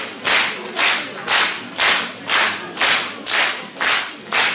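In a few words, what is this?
audience clapping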